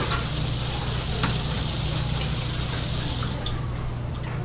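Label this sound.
water tap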